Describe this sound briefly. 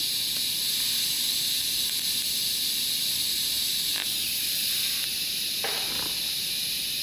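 TIG welding arc on mild steel, a steady high hiss as filler rod is fed into a gap in a poor fit-up joint.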